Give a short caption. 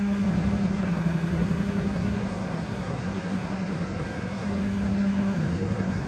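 Daihatsu Hijet kei truck's small engine.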